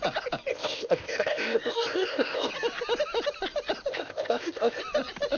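Rapid laughter: a long run of short pitched syllables, about five a second, that cuts off suddenly near the end.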